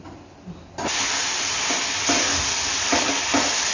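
Chopped onions sizzling as they sauté in a steel pan, starting abruptly about a second in, with a metal spoon knocking and scraping against the pan several times as they are stirred.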